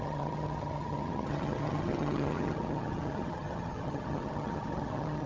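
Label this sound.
machine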